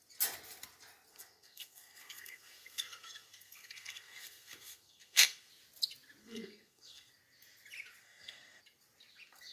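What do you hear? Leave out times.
Caged budgerigars chirping now and then.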